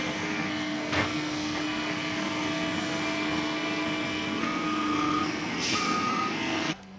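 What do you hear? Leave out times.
Heavy diesel engines of the Gradall excavator truck and the tractor running loudly with a steady drone.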